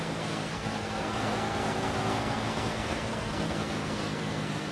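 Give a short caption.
Small motorbike engine running on the move, with wind rushing over the microphone.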